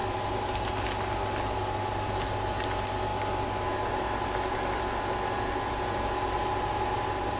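Steady mechanical hum of room equipment, a low drone with a few steady tones held at an even level. Faint crinkles and clicks of a plastic grow bag and of mushroom clusters being handled come a few times over it.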